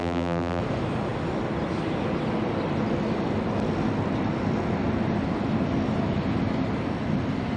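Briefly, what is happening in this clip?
Distant diesel engine running steadily: a low, even drone that holds a few faint steady pitches and does not rise or fall.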